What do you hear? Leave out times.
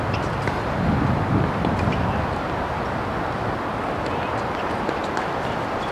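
Outdoor tennis-court ambience.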